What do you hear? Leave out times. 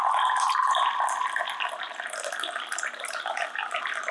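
Liquid poured from a glass pitcher into a small glass cup.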